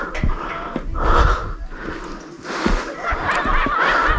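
A hiker's heavy breathing while climbing uphill, a noisy breath about every second and a half, with short low thumps between the breaths.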